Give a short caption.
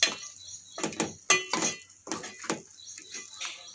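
Metal spoon knocking and scraping against an aluminium pan while pieces of fried fish are turned, a string of irregular sharp clicks over a faint steady hiss.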